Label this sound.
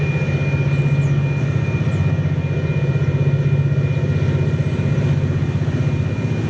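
freight train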